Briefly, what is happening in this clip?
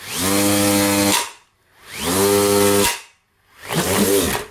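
Brushless RC motor with a factory-moulded plastic propeller at full throttle.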